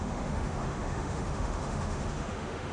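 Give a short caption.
Street traffic noise from congested roads: a steady rumble of engines and tyres.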